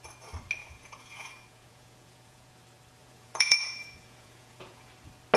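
Kitchen utensils clinking as salt is added from a jar to rice in a stainless steel wok: a few faint light clicks at first, one sharp clink with a brief ring about halfway through, and another sharp click near the end.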